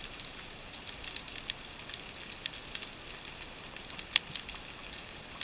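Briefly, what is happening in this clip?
Underwater reef ambience: a steady faint hiss full of scattered sharp clicks and crackles.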